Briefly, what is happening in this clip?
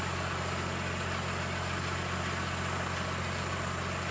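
An engine running steadily at idle, a constant low hum that does not change.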